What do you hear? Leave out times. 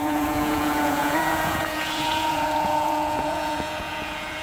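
Radio-controlled model speedboat's motor running at speed on the water, one steady buzzing drone that steps up and down in pitch as the throttle changes.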